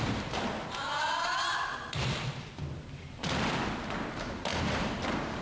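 Step team stomping their boots in unison on a wooden stage in a rhythmic step routine, strike after strike with pauses between. About half a second in, a voice calls out briefly.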